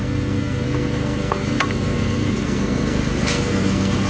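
A steady low machine drone with several constant tones runs throughout, like a motor or engine running nearby. A single sharp click comes a little before two seconds in, and a brief scraping rustle comes about three and a half seconds in as the shingles and hammer are handled.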